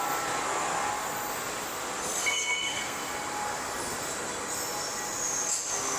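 Steady din of running factory machinery in a machining area, with brief high-pitched squeals and whines a few times.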